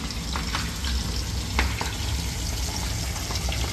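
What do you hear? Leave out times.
Breaded whole mangrove snapper going into oil heated to just over 350 °F in a stainless frying pan: the oil sizzles steadily, with a few sharp pops and spatters.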